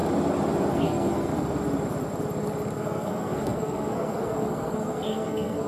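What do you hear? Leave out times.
Steady engine hum that slowly fades.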